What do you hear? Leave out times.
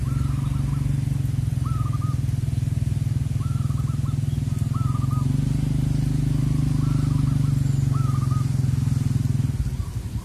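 Zebra doves (perkutut) cooing.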